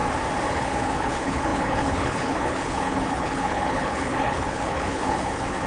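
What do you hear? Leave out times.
Running noise inside an Odakyu 5000 series electric train cruising at speed: a steady rumble of wheels on rail with a steady whine from the drive.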